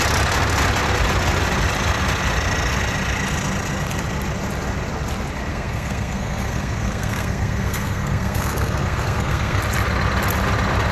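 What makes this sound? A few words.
truck engine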